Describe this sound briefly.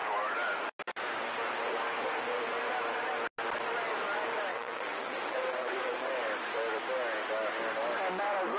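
CB radio receiver audio: a steady hiss of band static with faint, garbled distant voices talking over one another.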